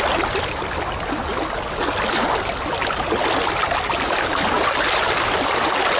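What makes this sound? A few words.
rushing noise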